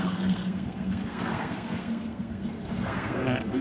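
Wind on the microphone over a steady low hum, with small river waves lapping at the stone bank. A voice starts faintly near the end.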